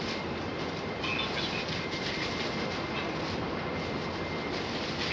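Heavy rain pouring down, a loud steady hiss.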